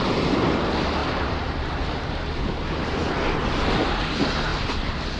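Small waves washing onto a shingle beach, with wind buffeting the microphone.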